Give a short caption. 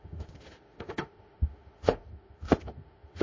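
A kitchen knife chopping potato, carrot and onion on a plastic cutting board.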